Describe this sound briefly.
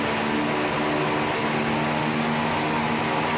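Comexi F+ ten-colour flexographic printing press running: a loud, steady machine drone with several hum tones that slowly shift in pitch.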